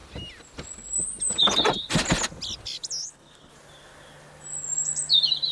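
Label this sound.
bird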